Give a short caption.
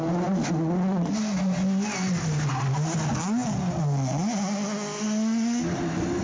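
Rally cars driven hard, their engines revving up and down through gear changes and lifts.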